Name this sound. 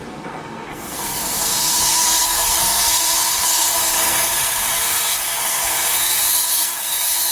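belt grinder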